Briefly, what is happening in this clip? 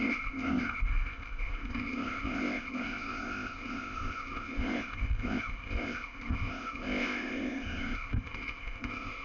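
Dirt bike engine revving up and down as it rides an off-road trail, pitch rising and falling many times with the throttle, over a low rumble of wind on the microphone.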